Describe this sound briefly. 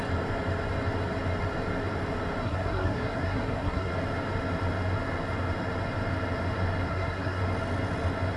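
Beechcraft Premier I's Williams FJ44 turbofan engines idling on the ground, heard inside the cockpit: a steady low hum with several steady whining tones above it.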